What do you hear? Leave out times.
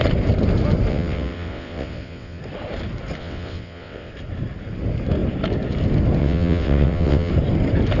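Mountain bike riding down a dirt forest trail, heard from a helmet camera: wind buffeting the microphone over the rumble of tyres on dirt and roots, with bike rattle and clicks.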